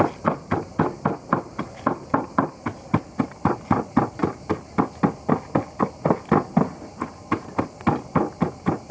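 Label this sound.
knife chopping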